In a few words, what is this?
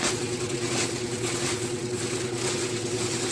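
plastic bag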